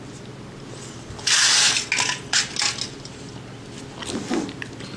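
Yellow plastic Kinder Surprise toy capsule being handled and pried at to open it: a short scraping rustle about one and a half seconds in, then a few sharp plastic clicks.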